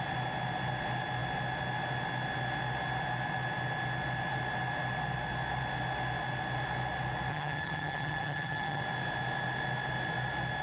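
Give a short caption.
Tupolev Tu-134B-3's rear-mounted Soloviev D-30 turbofan engines running on the ground, heard from inside the cabin: a steady whine of several high tones over a low hum with a rapid flutter.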